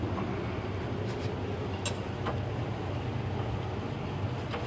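A few sharp metallic clicks of a wrench working the oil-pan drain plug on a 1950 Chevy 3100 truck, over a steady low machine hum.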